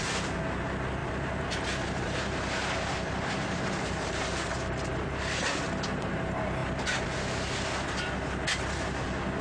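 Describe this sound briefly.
Fishing boat's engine running steadily, a constant low hum, with wind and wave noise over it in brief gusts.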